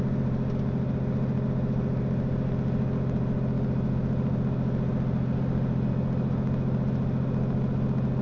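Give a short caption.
Mercedes-Benz Citaro city bus's diesel engine idling steadily while the bus stands at a stop.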